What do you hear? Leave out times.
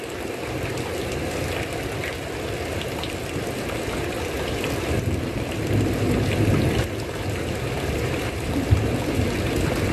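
Steady heavy rain falling.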